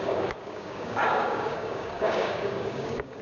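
Indistinct background hubbub in a large, echoing church interior, broken by two sharp clicks, one about half a second in and one near the end. After each click the sound level drops abruptly.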